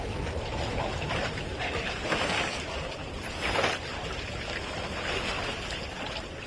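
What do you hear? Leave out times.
Water sloshing and splashing as a herd of African elephants drinks at a waterhole, with a few brief louder splashes, over a steady rushing noise of wind on the microphone.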